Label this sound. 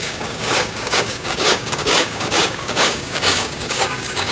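snow shovel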